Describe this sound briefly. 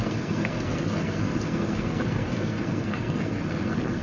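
Kho quẹt sauce of fish sauce, sugar and dried shrimp bubbling steadily in a pan as it boils down, stirred with a wooden spoon. A couple of sharp taps.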